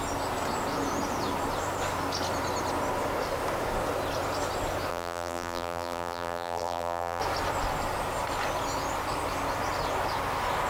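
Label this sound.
birds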